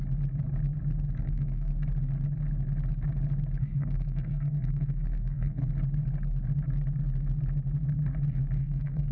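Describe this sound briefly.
Steady low drone of a Shell Eco-marathon prototype car driving, heard from inside its enclosed shell, with faint rattles.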